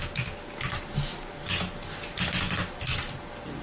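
Typing on a computer keyboard: keys clicking in short, irregular bursts.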